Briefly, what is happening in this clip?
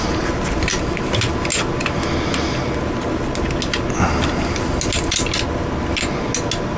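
Scattered light metal clicks and taps from an M1A rifle's operating rod being worked against the steel receiver while its lug is lined up with the disassembly notch in the rail.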